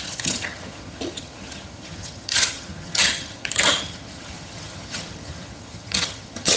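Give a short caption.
A knife and hands working the loin fillet free from a fallow deer carcass's backbone.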